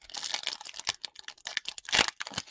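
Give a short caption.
Foil wrapper of an Upper Deck hockey card pack being torn open and crinkled by hand: a dense run of crackling.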